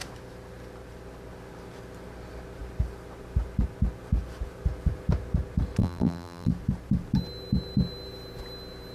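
Series of about twenty soft, short thumps at an irregular three to four a second, from a glue bottle's tip being dabbed onto fabric laid on a tabletop. One sharp click comes just before them, and a faint high steady tone sounds for about two seconds near the end.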